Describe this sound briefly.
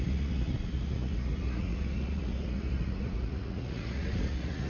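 Junttan PM23 crawler pile driver's diesel engine running steadily.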